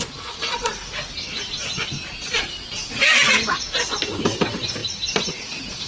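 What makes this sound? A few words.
hammer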